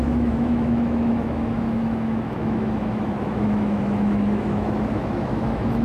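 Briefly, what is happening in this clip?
A vehicle passing with a steady droning hum that wavers slightly in pitch.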